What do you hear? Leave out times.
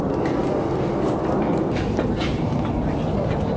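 A steady rumble under the bridge deck.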